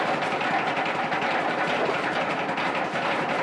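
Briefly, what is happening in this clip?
Coffee cherry pulping machine running steadily, driven by its small stationary petrol engine: a constant, unbroken engine drone with the machine's mechanical noise.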